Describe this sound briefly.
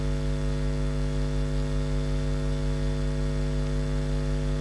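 Steady electrical mains hum, a low buzz with its overtones, from the stage's PA system.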